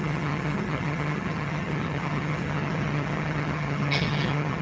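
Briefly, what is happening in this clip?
Sliced bitter melon sizzling in a stainless steel frying pan as it is stirred with chopsticks.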